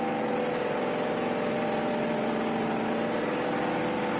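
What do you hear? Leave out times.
Ship's emergency generator diesel engine running loud and steady under its weekly start test, a hum of several steady tones over the engine noise.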